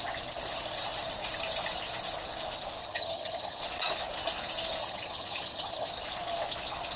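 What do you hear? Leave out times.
Steady rushing hiss of a gas flame heating scrap lead until it melts, with a few sharp knocks of metal being handled.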